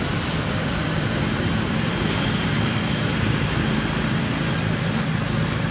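Steady low engine drone of motor traffic, holding level throughout, with a couple of faint clicks near the end.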